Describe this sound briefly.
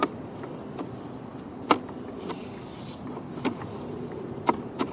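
Sewer inspection camera being pushed through a cast iron pipe: sharp knocks and a brief scrape as the camera head and push cable strike the rusty pipe walls, over a steady hum.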